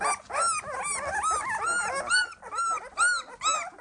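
A litter of newborn Belgian Malinois puppies crying together: many high, arching cries overlap at first, then fall into a more regular run of separate cries, about two or three a second.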